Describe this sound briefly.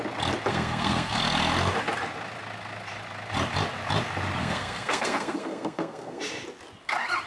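Six-wheel dump truck's diesel engine running with the tipper bed raised while soil slides out of the bed, with irregular knocks and thuds throughout.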